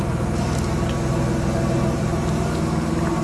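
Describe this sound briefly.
Plymouth Voyager's 3.3-litre V6 idling steadily, a low even drone that stays level throughout.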